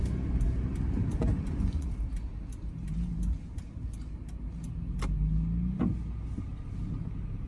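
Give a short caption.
A pickup truck heard from inside the cab.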